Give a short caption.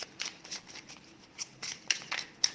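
Divination cards being shuffled and handled by hand.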